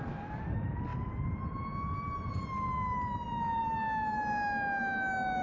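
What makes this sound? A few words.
fire engine siren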